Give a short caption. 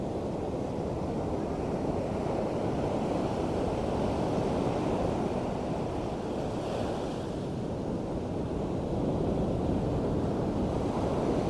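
Surf from a rough sea: large waves breaking and washing up a sandy beach in a steady rush of water.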